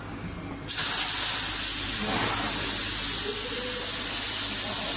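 A loud, steady hiss that starts suddenly about a second in.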